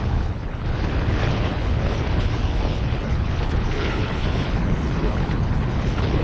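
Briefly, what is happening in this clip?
Wind buffeting the microphone of a camera carried by a moving skier, a steady low rumble, with skis hissing and scraping over packed snow.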